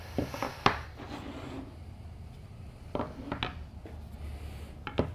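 Wooden picture-frame corner samples being handled on a tabletop: a few light knocks and scrapes as they are picked up, slid and set down, over a steady low hum.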